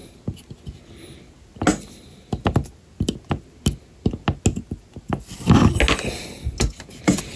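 Light clicks and taps of fingers and a craft knife blade on a die-cast toy car body as a small plate is pressed into place on the bonnet, with a short scratchy rubbing about six seconds in.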